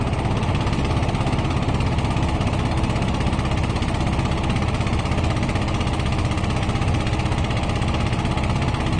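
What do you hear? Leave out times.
Engine-powered rice thresher running loudly and steadily while threshing palay: a continuous engine and machine drone with no change in speed.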